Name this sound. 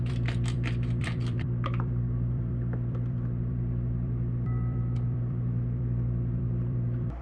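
pepper grinder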